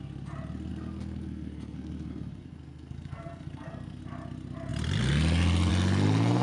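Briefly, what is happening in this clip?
Mercedes-Benz W124 260E's 2.6-litre M103 straight-six idling through a 3-inch stainless straight-through exhaust with no resonators.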